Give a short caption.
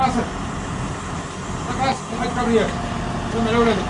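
A truck-mounted crane's diesel engine running steadily.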